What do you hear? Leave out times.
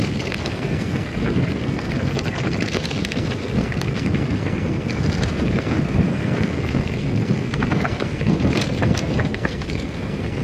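2008 Intense Tracer mountain bike ridden down a rocky trail: constant clatter and rattle of tyres over stones and chain and frame shaking.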